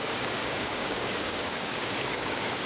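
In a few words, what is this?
stream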